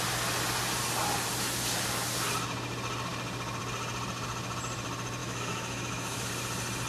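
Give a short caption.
Utica collarette cutter running as fabric feeds through its rotary slitting blades.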